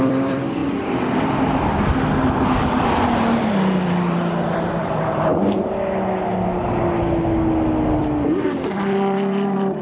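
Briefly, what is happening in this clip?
Ferrari 599 SA Aperta's V12 running hard on a race track, its pitch repeatedly climbing and dropping again through gear changes and as the car passes.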